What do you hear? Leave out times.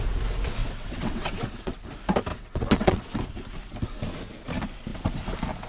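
Cardboard shoe boxes and packaging being shoved, lifted and stacked by hand.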